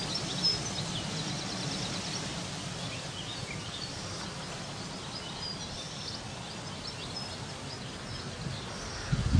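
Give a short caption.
Outdoor ambience of several small birds chirping and trilling, with short high calls scattered throughout and a couple of rapid trills, over a steady low hum.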